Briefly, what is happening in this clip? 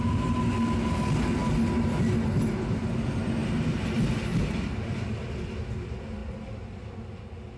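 EN57ALd electric multiple unit pulling away and passing close by. A whine rises in pitch as it gathers speed, over a low rumble of wheels on rail with a few clicks.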